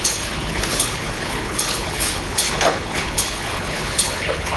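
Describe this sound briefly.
Scattered light clicks and knocks, unevenly spaced, from hands arranging a whole marinated lamb on a round metal grate, over a steady low hum.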